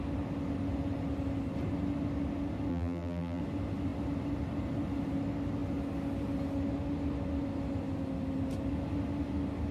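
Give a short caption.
Caterpillar 320DL tracked excavator's diesel engine running steadily at idle, a constant rumble with a steady whine over it.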